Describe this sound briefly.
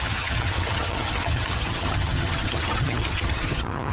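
Wind buffeting the microphone and road noise from a moving bicycle, with scattered small clicks and rattles.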